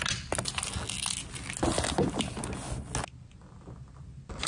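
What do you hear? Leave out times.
Personal items being handled and packed into a handbag: a string of small clicks, knocks and rustles, a short quiet pause.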